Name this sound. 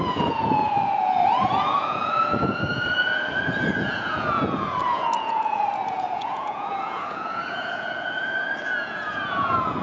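fire engine siren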